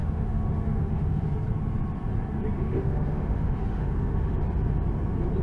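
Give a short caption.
Hyderabad Metro Rail electric train running along the elevated track, heard inside the carriage as a steady low rumble.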